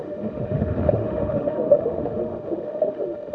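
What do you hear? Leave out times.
Muffled bubbling and gurgling water, like underwater ambience.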